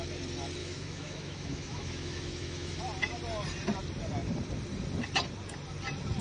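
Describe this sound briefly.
A heavy diesel engine running steadily.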